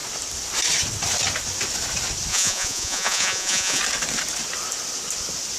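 Short, irregular crunches of paws and footsteps in fresh snow on a wooden deck, loudest about half a second in and again around the middle.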